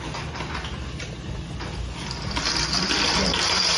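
Dry macaroni pouring from its box into a pot of boiling water: a rushing patter that builds and grows louder from about halfway in.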